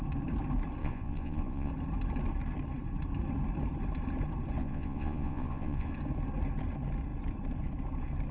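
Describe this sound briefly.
Steady loud rumble of a bicycle ride: wind on the camera's microphone and tyres rolling over a gravel path, with a few small clicks from bumps.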